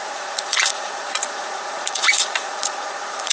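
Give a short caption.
Wire strippers working on 12 AWG wire: scattered sharp clicks and short squeaky chirps as the jaws close on the wire and pull the insulation off.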